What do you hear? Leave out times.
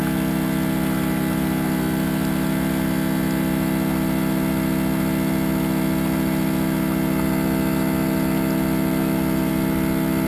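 Steady low machine hum made of several held tones, unchanging in pitch and loudness.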